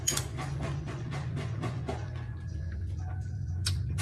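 A metal spoon clinks once against a ceramic bowl just after the start, followed by quick, regular wet clicks of chewing a soft mouthful of ground beef with cheese and sour cream, about five a second, fading out about halfway. A steady low hum runs underneath.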